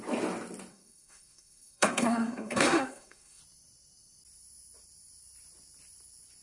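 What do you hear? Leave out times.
Oil palm harvesting.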